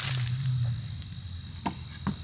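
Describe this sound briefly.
A campfire of dry sticks and brush crackling.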